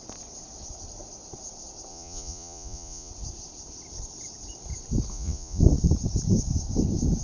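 Steady high-pitched insect chorus filling the background. From about four and a half seconds in, louder irregular low rumbling bursts of noise come in over it.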